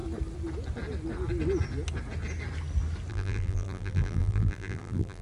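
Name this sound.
net splashing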